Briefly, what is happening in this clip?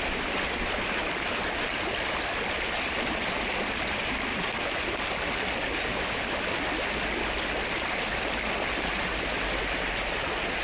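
Steady rain falling on the still water of a lake: an even hiss of many small drops hitting the surface.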